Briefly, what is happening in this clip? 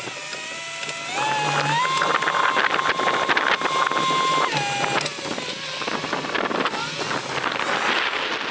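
Tractor and tractor-drawn peanut combine running, with a steady machine whine over a low hum.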